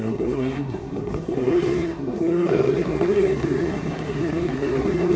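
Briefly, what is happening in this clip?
Motorcycle engine running at riding speed with wind noise on the microphone.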